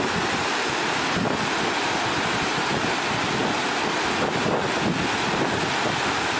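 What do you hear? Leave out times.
Steady rushing of a fast river, with wind buffeting the microphone.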